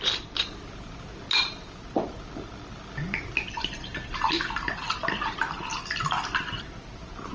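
Screw cap twisted off a small glass bottle of water with a few clicks, the sharpest about one and a half seconds in, then water poured from the bottle into a glass tumbler for about three seconds.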